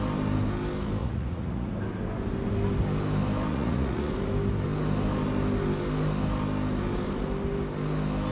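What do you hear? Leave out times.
Motor scooters and motorbikes running and passing in street traffic: a steady mix of small engines.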